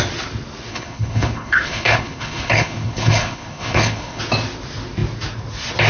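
Kitchen knife slicing seedless green grapes into rounds on a wooden cutting board: about ten light, irregular taps of the blade against the board.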